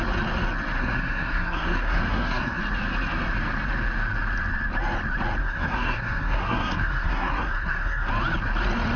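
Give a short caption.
Large brushless electric RC off-road trucks running hard: high motor whine that keeps rising and falling as they accelerate and back off, over the noise of tyres churning the ground.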